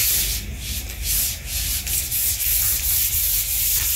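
Whiteboard eraser wiping dry-erase marker off a whiteboard in quick back-and-forth strokes, a dry hissing rub repeated about two or three times a second.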